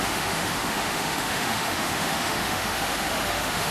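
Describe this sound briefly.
Water rushing over a low concrete river weir and churning in the shallows below: a loud, steady rushing noise with a deep rumble underneath.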